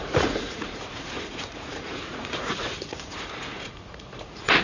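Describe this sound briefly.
Hammerstone striking a flint nodule in hard-hammer flint knapping.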